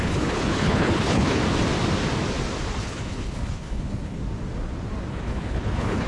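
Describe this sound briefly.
Ocean surf breaking and washing up a sandy beach.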